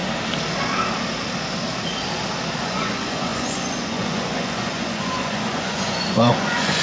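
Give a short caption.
Lakeside outdoor ambience: a steady low hum with faint, distant voices of people, at a fairly low level.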